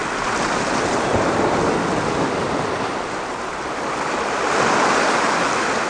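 Sea waves washing against a rocky shore, a steady rush that swells about four and a half seconds in and eases again.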